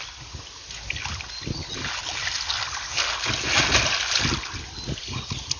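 Hands sloshing and splashing in shallow muddy water, in irregular bursts, louder for a stretch around four seconds in.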